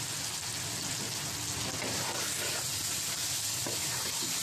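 Raw chicken pieces and potato chunks sizzling in hot oil and masala as they start to fry, the masala's water having nearly cooked off. A wooden spoon stirs them, with a couple of sharp knocks, and the sizzle gets louder about two seconds in.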